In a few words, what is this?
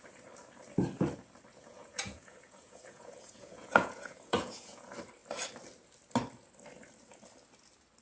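spatula and pot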